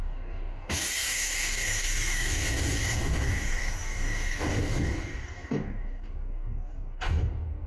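Compressed air hissing loudly on a Seibu 2000-series electric train. The hiss starts suddenly about half a second in and fades out over several seconds. Two sharp knocks follow near the end.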